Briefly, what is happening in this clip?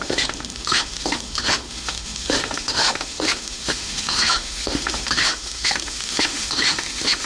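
Fried rice sizzling in a hot wok while it is stirred and tossed, the utensil scraping and tapping against the wok in quick, irregular strokes over a steady sizzle.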